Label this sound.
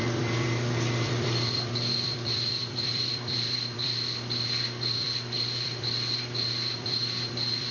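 CNC mill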